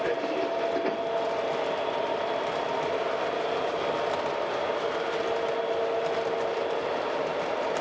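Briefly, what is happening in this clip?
MTH O gauge model diesel locomotive running, its onboard diesel engine sound playing as a steady hum of several held tones, with the freight cars rolling on the track.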